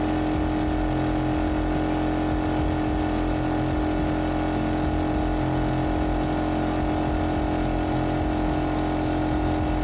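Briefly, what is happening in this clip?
Small 8-bar, 24-litre air compressor running steadily, its electric motor and piston pump charging the tank through the rebuilt pressure switch. It makes an even, unbroken hum with a strong constant tone.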